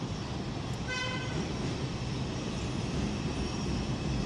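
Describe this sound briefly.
An R142 subway train approaching along an elevated line: a steady rumble that grows a little louder as it nears.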